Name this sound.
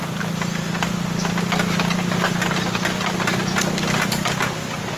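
engine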